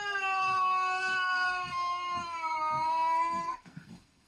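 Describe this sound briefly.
A grey-and-white cat yowling at another cat in two long, drawn-out calls.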